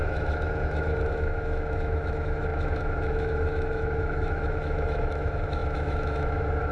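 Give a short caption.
BMW K1600 GTL motorcycle's inline-six engine cruising at a steady speed: an even drone over heavy wind rumble on the microphone.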